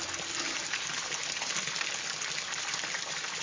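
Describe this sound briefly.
Water pouring steadily from an inlet pipe into a fish pond, an even splashing hiss.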